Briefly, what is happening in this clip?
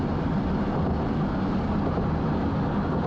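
A car driving along a freeway, heard from inside the cabin: a steady road-noise drone with no change in pace.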